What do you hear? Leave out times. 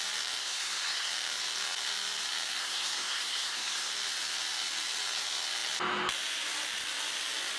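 Spark-gap Tesla coil firing, throwing sparks into the air with a loud, steady hissing buzz.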